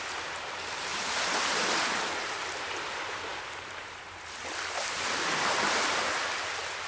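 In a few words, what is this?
ocean waves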